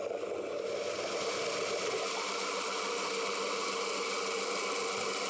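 A machine running steadily, a constant hum over loud noise.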